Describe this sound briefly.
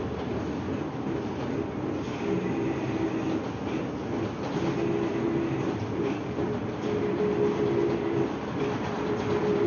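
ZiU-682G trolleybus heard from inside the passenger cabin while under way.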